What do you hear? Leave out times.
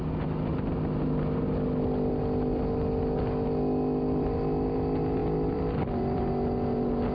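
Motorcycle engine running at road speed with wind and tyre rush.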